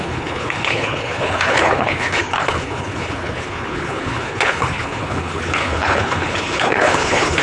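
Skateboard wheels rolling on concrete, broken by several sharp clacks of the board popping and hitting the ground.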